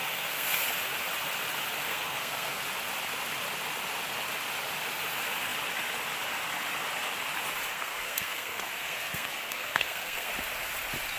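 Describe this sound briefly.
Water rushing steadily over rocks in a mountain stream below a waterfall.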